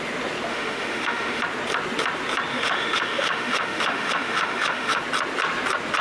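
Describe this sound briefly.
Kitchen knife chopping a red onion on a cutting board: a few scattered single strokes.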